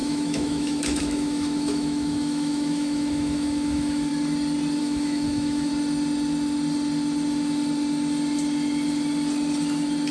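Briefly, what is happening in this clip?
Steady, even machine hum of a diesel injector test bench running, one constant pitch throughout. A few sharp metal clicks and low knocks as a part is handled in the bench's clamp.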